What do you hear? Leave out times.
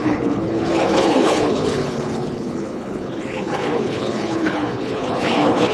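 Several NASCAR stock cars' V8 engines racing around a short oval, the engine pitch rising and falling as cars pass and accelerate through the turns.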